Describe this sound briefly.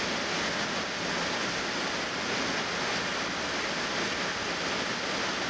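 Waterfall pouring down a rock gorge into a pool: a loud, steady rush of water.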